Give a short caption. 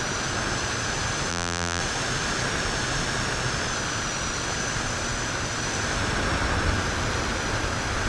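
Onboard sound of a ParkZone T-28 radio-controlled plane in flight: loud wind rush and rumble over the strapped-on camera, with a thin, slightly wavering high whine from the electric motor and propeller.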